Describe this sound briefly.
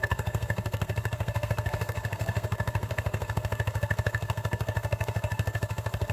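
Small motorcycle engine idling steadily, heard close at its exhaust muffler.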